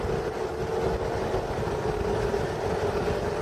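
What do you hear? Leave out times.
Acura NSX's stock 3.0-litre V6 heard from inside the cabin at racing speed, over steady road and tyre noise.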